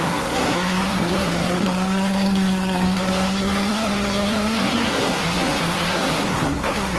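Drag-racing engines, a Chevrolet V8 dragster against a Falcon, held at high revs on the start line, very loud. About five seconds in the pitch rises as the cars launch, breaks briefly and then falls away as they head down the strip.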